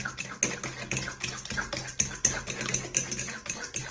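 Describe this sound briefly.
A fork beating butter, sugar and eggs in a stainless steel mixing bowl.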